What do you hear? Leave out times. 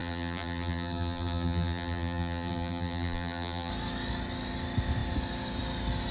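Pressure washer running.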